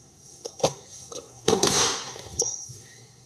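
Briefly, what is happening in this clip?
Sparse light knocks and handling sounds as raw potato pieces are moved around a plastic Fullstar vegetable chopper and a cutting board.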